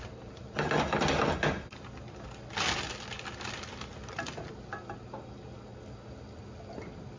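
Green beans poured from a plastic bag into an oiled skillet, clattering against the pan in a loud burst about half a second in and a shorter one about two and a half seconds in, with a few light clicks after.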